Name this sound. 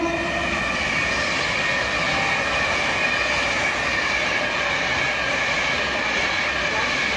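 train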